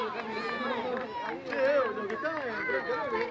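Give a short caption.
Many high-pitched voices of women and girls shouting and calling over one another, unintelligible. These are the players and onlookers at a women's football match during play.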